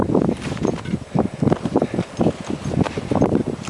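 A climber's boots crunching on glacier snow in a steady run of footsteps while walking downhill.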